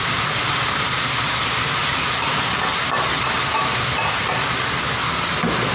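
Chicken livers sizzling steadily in a hot wok as soy sauce is poured over them, with a few light knocks of a utensil against the pan in the second half, the sharpest near the end.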